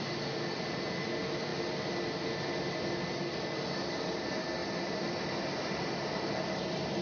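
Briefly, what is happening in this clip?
Airbus A320 jet engines running at taxi power as the airliner rolls slowly in: a loud, steady whine over a broad rush, without change.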